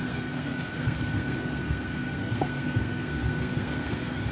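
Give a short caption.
Steady whirring of a fan.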